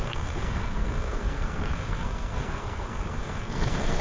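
Wind buffeting the microphone of a handlebar-mounted camera on a moving bicycle, a loud, uneven low rumble mixed with tyre noise from the paved path. Near the end a low steady hum joins in.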